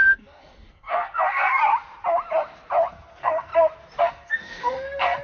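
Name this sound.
hounds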